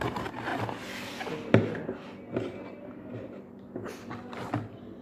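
A cardboard box being opened and handled, its flaps rustling and scraping, with several knocks and taps as a plastic mosquito-repellent refill bottle is taken out and set down on a wooden table; the loudest knock comes about one and a half seconds in.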